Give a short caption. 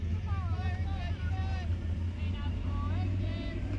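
High-pitched voices talking and calling out over the steady low hum of an engine running.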